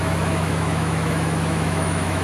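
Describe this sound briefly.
A 1250 kVA diesel generator set running under full load, close to 1000 kW on the meter. It makes a steady, unbroken low drone, heard from outside its sound-insulated container enclosure.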